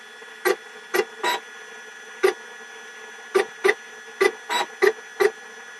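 FLUX beamo laser cutter's gantry motors making about a dozen short, irregularly spaced moves as the camera head steps across the bed to photograph the material, each move a brief buzz. A steady faint machine hum runs underneath.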